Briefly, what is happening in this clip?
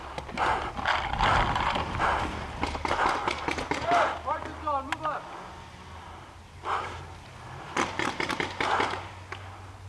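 Shouting voices in the distance, mixed with scattered sharp pops of paintball markers firing and the rustle and knocking of the player moving with his gear.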